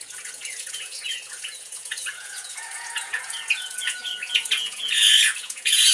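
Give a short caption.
Caged black drongo giving short chirping phrases that mimic a sooty-headed bulbul, broken by a few loud, brief bursts of wing flapping.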